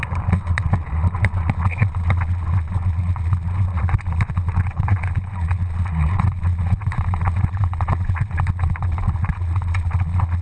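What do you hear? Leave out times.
Wind buffeting the microphone of a mountain bike rider's camera, mixed with the rattle of the bike rolling down a rough dirt track.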